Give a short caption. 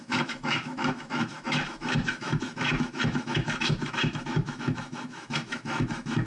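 Wooden stylus scraping the black coating off a scratch-art card in quick, short, repeated strokes, pausing briefly a few times.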